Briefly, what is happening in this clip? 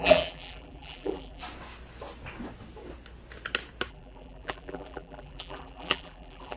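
Scattered light knocks and clicks of things being handled and set down while clearing up a kitchen worktable.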